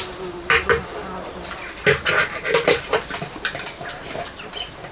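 A scatter of light clicks and taps from a mains power adapter being plugged in and its leads handled.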